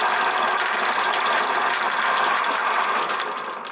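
A sailboat's inboard diesel engine running steadily with a fast mechanical clatter while the boat motors slowly, fading out near the end.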